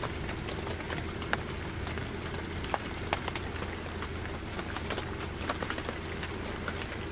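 Steady rain falling, with sharp drop taps scattered through it over a low steady hum.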